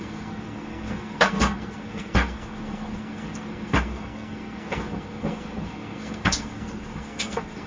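Irregular light knocks and clicks, about nine of them unevenly spaced, the loudest a close pair about a second in, over a steady low hum.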